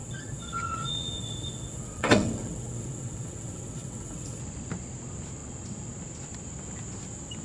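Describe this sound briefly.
Steady, high-pitched drone of rainforest insects.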